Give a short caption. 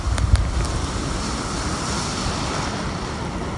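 Wind buffeting the phone's microphone over the steady wash of breaking surf.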